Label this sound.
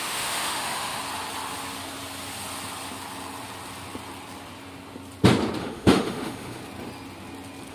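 frying batter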